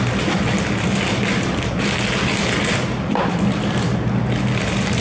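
Plastic packaging crinkling and rustling as hands unwrap a small item from its bag, with one sharp click a little over three seconds in.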